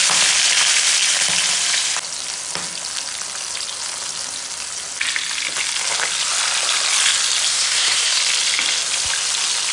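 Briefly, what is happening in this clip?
Food frying in hot oil in a pan, a loud steady sizzle with a few short knocks from stirring.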